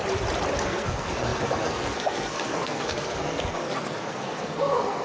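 Flowing river water: a steady rush of noise with small splashes and trickles.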